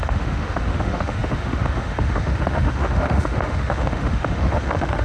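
Massey 9-inch high-velocity desk fan running at speed, a steady rush of air with its blast buffeting the microphone.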